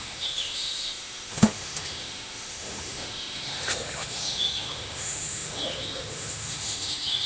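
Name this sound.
bird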